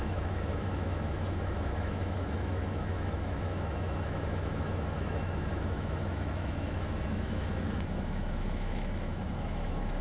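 A boat's engine running steadily under way: a constant deep hum and rumble. About seven and a half seconds in, the hum turns deeper and steadier.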